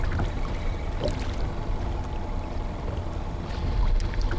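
Small waves lapping and splashing against a kayak hull, over a steady low rumble, with a few faint ticks.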